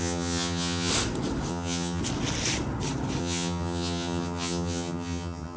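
Cloth napkins rustling in a quick run of short scrapes as they are folded and handled by hand, with one dull thump about four seconds in. The rustling dies away near the end.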